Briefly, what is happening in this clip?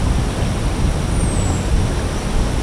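Steady outdoor background noise, an even hiss with a low rumble.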